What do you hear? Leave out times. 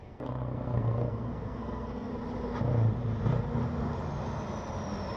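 Scania V8 truck's diesel engine revving up and easing off again and again as the tractor unit is driven hard around an open lot, its pitch rising and falling.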